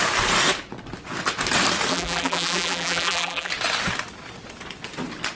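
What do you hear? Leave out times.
Christmas wrapping paper being torn and crumpled off a cardboard gift box, in several rustling rips.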